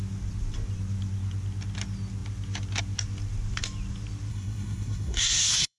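A steady low hum throughout, with a few sharp plastic clicks and knocks as a DeWalt 20V battery pack is snapped onto a cordless angle grinder and the tool is handled. Just before the end comes a short loud burst of noise, and then the sound cuts off abruptly.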